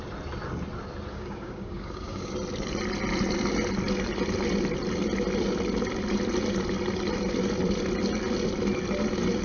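Fuel pouring from a hand-pump delivery hose into a machine's fuel tank through the filler neck: a steady rushing fill that grows louder about one and a half seconds in and cuts off suddenly near the end.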